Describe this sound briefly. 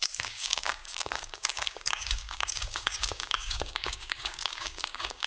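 A kitten biting and chewing raw chicken drumstick meat, close up: a dense, irregular run of wet clicks and crunches as it tears off the flesh.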